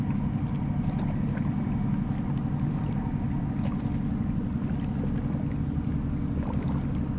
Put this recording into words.
An enormous industrial boat is passing by on the Seine river. This boat is transporting gas and is going to Rouen industrial zone.